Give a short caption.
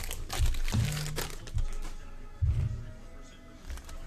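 Foil trading-card pack wrappers being torn open and crinkled, in several bursts of tearing and rustling, with a few knocks in between.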